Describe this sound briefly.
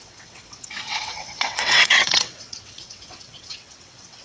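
Kittens chewing wet cat food, heard as faint scattered small clicks.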